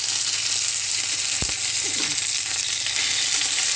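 Floured cod fillet frying in hot oil in a pan: a steady, crackling sizzle, with a single light knock about one and a half seconds in.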